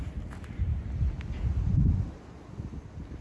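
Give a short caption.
Wind rumbling on the microphone.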